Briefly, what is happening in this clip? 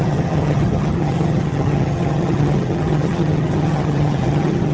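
Steady drone of a light aircraft's piston engine and propeller, heard from inside the cabin.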